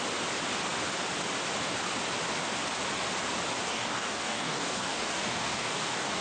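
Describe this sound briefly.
Sengataki Falls pouring into its plunge pool.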